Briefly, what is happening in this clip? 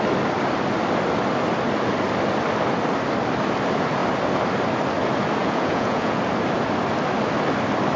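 River water rushing steadily over rapids and along the current.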